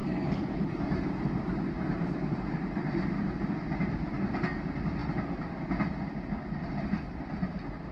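Freight train of tank wagons rolling away along the track: a steady low rumble of wheels on rail with faint clicks now and then, slowly fading.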